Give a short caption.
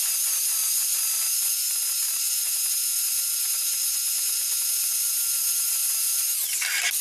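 Angle grinder with an abrasive disc grinding a weld on a steel part, a steady high hiss with a faint motor whine.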